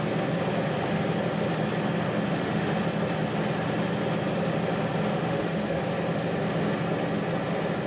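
Clausing 6930 metal lathe, driven by a variable-frequency drive, running steadily with its chuck spinning: an even, continuous machine whir from the motor, drive and headstock gearing.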